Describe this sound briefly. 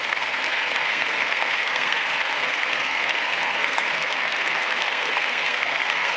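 Audience applauding in a long, steady round of clapping.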